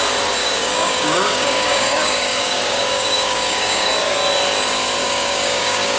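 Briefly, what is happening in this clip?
Bissell CrossWave wet-dry mop vacuum running steadily as it is pushed over a wet tile floor: a constant rush of suction and brush roll with a steady whine over it.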